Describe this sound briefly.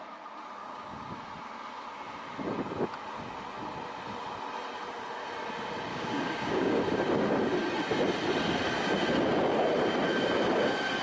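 ČD class 471 CityElefant double-deck electric unit pulling into the platform and braking to a stop, with wheel and brake squeal over the rumble of the cars.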